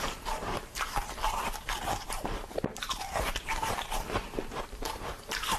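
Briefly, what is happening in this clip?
Soft freezer frost being bitten and chewed close to the microphone: a dense, continuous run of small crisp crunches.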